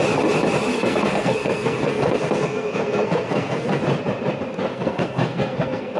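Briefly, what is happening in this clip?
Seibu 001 series "Laview" limited express electric train passing through at speed, its wheels clicking rapidly over the rail joints.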